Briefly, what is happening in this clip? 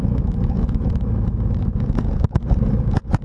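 Dirt bike engine heard from on board while riding a gravel road. It runs steadily, its pitch shifting with throttle and gears, and the sound dips briefly a few times.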